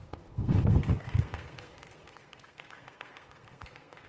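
A brief cluster of low thumps and sharp taps about a second in, then a few faint taps.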